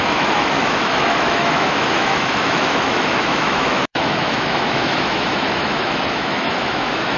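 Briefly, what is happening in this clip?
Steady rushing noise of the sea.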